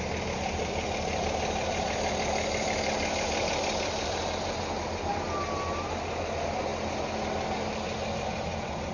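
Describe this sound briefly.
Diesel engine of a Hino bus idling steadily, a low, even rumble, with voices in the background.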